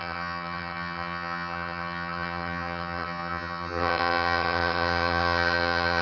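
HO-scale model diesel locomotive's sound decoder blowing its horn: one long, steady horn chord that starts about three and a half seconds in, over a steady low hum.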